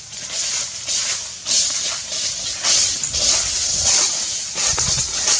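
Macaques making a series of short, breathy calls about a second apart, with a few low thumps.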